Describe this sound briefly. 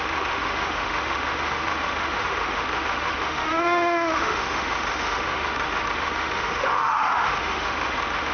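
Tractor engine running steadily at an even pitch.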